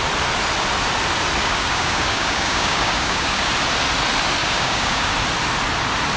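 Steady rush of a fast white-water river, an even roar of water without a break.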